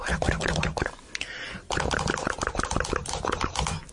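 Indistinct, low voice sounds close to the microphone, broken up by many sharp clicks, with a short lull about a second in.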